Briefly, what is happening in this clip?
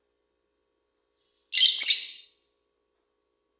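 Small pet parrots, a cockatiel and a budgerigar, chirping in three short bursts.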